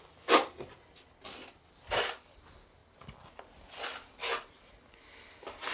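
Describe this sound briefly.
Steel V-notch trowel scraping thinset mortar across cement board in a run of short strokes.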